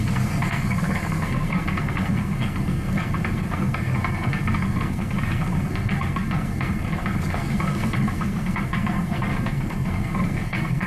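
Bicycle-wheel magnet generator spinning on with its coil shorted out: a steady low hum with a fine, rapid ticking on top. It keeps turning without stalling.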